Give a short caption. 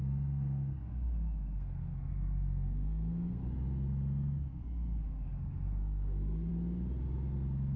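Semi truck's diesel engine heard from inside the cab, pulling away and working up through the gears.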